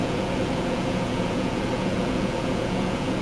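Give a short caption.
Home Decorators Collection Windward 52-inch ceiling fan running steadily: a steady motor hum with several tones over a steady hiss.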